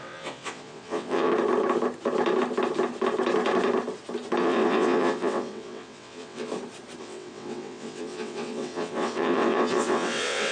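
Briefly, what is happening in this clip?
Bristle brush scrubbing and dabbing oil paint, rasping against the palette and painting surface in uneven bursts.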